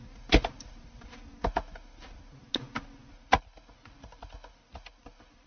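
Computer keyboard keystrokes: a handful of faint, separate key clicks at uneven intervals as a short command is typed.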